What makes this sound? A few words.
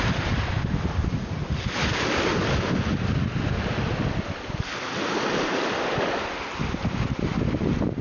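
ocean waves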